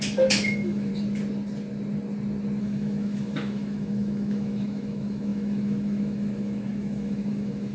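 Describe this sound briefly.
Steady low electrical hum of equipment, with a few faint clicks and taps.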